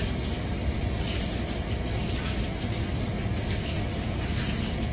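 Hot cooking oil in a frying pan, a steady hiss with faint crackling.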